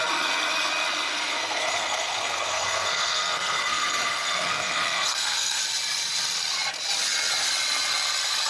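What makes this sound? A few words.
power tool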